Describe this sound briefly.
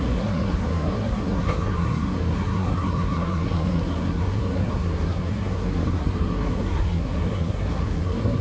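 Car driving steadily: a continuous low rumble of engine and road noise, with a faint engine tone that drifts slowly in pitch.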